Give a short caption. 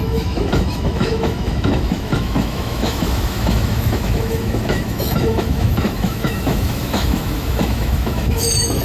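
Kawasaki R211A subway train pulling out.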